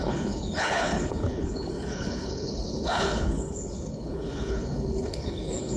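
A man breathing hard while walking, with two loud breaths, about a second in and just after three seconds, over a low rumble and a couple of faint clicks.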